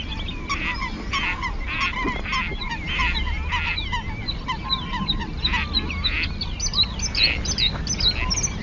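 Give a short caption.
Wild birds calling: many short, high chirps and twitters throughout.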